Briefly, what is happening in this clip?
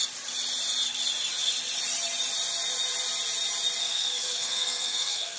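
Handheld angle grinder running steadily with its disc pressed against the steel of an excavator bucket, a steady high grinding hiss over the motor's whine.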